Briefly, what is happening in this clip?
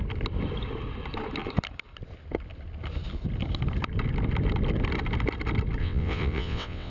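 Mountain bike riding down a rocky downhill trail, heard from a camera close to the frame: tyres crunching over stones and loose leaves, the bike rattling and clattering over the bumps, with wind on the microphone.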